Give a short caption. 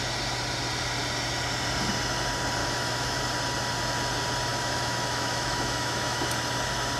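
Steady whirring hiss of a Renkforce RF100 3D printer's cooling fan running idle after the print.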